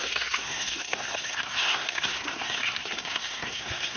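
Spring water pouring from the open end of a black plastic pipe in a steady stream, splashing as it falls to the ground.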